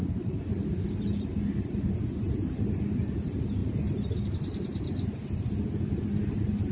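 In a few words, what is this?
ambient noise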